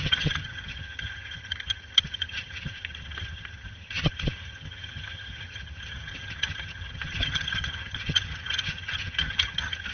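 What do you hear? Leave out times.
Mountain bike riding fast down a loose gravel and rock trail: tyres crunching over stones, with frequent sharp knocks and rattles as the bike hits bumps, and a steady high buzz underneath. Wind on the camera microphone adds a low rumble.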